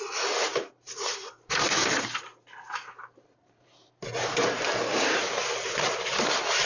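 Rustling and scraping handling noises in several short bursts, the loudest just before two seconds in, then a steadier rustle through the second half.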